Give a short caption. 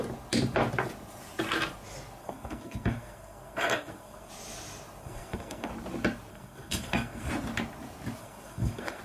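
K'nex plastic rods and connectors being handled and snapped together, with clicks and taps against a wooden tabletop. The clicks come irregularly, some in quick runs with pauses between.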